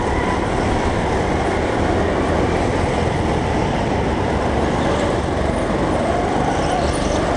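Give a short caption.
Go-kart engine running hard, heard from a camera mounted on the kart, its pitch climbing slowly several times as it accelerates and dropping back between, over a heavy rumble of vibration and road noise.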